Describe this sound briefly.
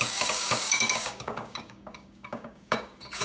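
DeWalt cordless drill spinning a spoon chucked in its bit holder to whisk eggs in a glass bowl: a motor whine that wavers in pitch over a rapid rattle.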